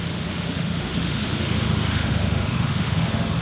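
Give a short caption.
Steady background noise: a continuous low rumble with an even hiss over it and no distinct events.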